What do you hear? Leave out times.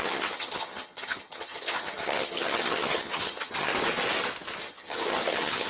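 Clear plastic packaging crinkling and rustling as it is handled and pulled open, a dense crackle that runs on with brief lulls.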